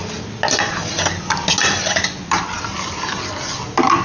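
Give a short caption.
Metal spoon stirring milk in a stainless steel saucepan, with several sharp metallic clinks spread through it.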